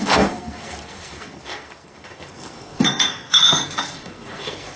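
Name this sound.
glass bottles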